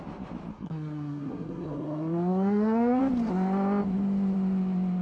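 Benelli 600i's inline-four engine through dual SC Project slip-on exhausts, accelerating. The exhaust note climbs steadily for about two seconds, drops sharply at an upshift about three seconds in, then holds a steady pitch.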